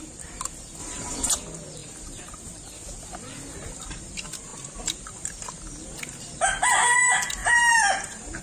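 A rooster crowing about six and a half seconds in: one loud multi-part cock-a-doodle-doo lasting about a second and a half.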